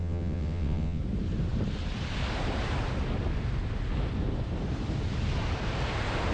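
Surf breaking and washing up a pebble beach, two waves hissing in, one about two seconds in and another near the end, over a steady heavy rumble of wind on the microphone.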